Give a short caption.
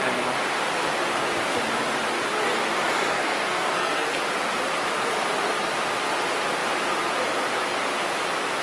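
A steady rushing noise, even and unbroken, like wind or running water.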